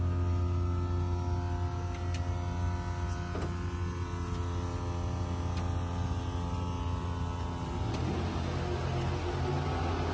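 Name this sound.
engine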